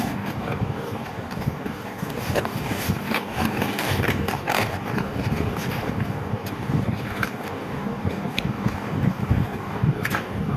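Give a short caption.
Cardboard carton and the small paper firecracker boxes inside it being handled: irregular scraping, rustling and light taps of paper and cardboard, over a steady fan-like background noise.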